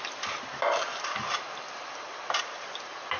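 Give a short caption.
Spoon clinking against a glass Pyrex measuring jug.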